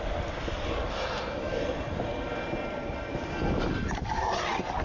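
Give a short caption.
Kick scooter wheels rolling over concrete, a steady rumble broken by a few sharp clacks.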